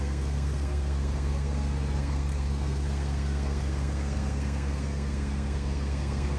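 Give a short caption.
Heavy diesel construction machinery idling steadily, a deep even engine hum.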